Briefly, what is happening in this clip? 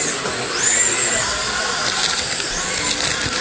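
Radio-controlled dirt oval race cars running laps. Their motors give a high whine that rises and falls in pitch as they accelerate and lift, with tyres scrabbling on the clay and a few clicks and knocks.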